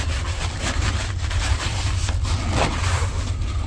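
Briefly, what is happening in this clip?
Paper towel rubbing and rustling along a Damascus steel knife blade in repeated wiping strokes, buffing off metal polish.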